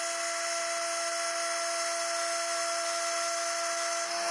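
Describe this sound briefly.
CNC-Step High-Z router milling a brass plate with a small end mill: the spindle runs at high speed with a steady high-pitched whine and cutting hiss. The tone shifts slightly a few times as the cut moves along.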